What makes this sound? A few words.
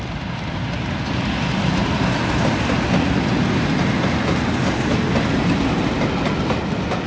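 train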